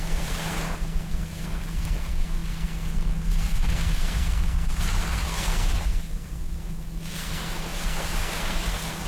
Soundscapes > Nature
Soft Waves With Slow Boat In Distance
Recorded with Zoom H6 XY-Microphone. Location: Aegina / Greece; placed on a stone on the beach close to the sand surface and the waves
beach, boat, field-recording, nature, ocean, sand, sea, water, waves